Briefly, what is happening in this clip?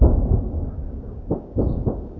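Distant explosions.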